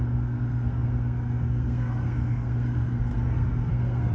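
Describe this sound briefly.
Steady low hum from an E7-series shinkansen train.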